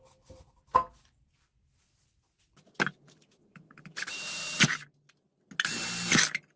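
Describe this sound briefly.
Power drill boring holes through a tin can in about five short bursts, with quieter clicks of handling the metal around them.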